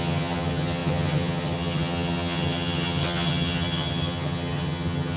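Steady rumble of street traffic. About two and a half seconds in there is a brief sharp hiss, with a thin high squeal around it.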